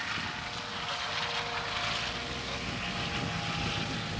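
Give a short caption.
Eurocopter EC135 twin-turbine police helicopter lifting off and flying away: rotor and turbine noise, the high hiss strongest early and easing as it departs.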